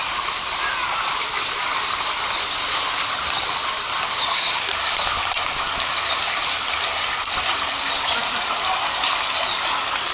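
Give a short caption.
Small birds chirping and twittering over a steady background hiss, with three sharp knocks.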